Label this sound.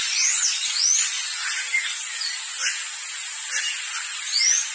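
birds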